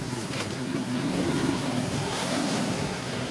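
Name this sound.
vehicle engine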